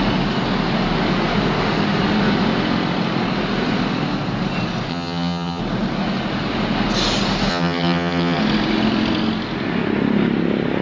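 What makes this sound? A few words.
bus traffic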